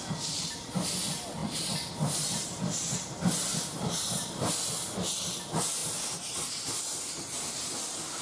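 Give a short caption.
A steam train passing over a level crossing.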